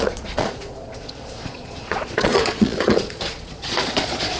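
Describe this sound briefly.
Plastic bag and wrapping crinkling, with loose outboard-motor parts of metal and rubber knocking together as hands rummage through a box of them. There are two stretches of rustling and clatter.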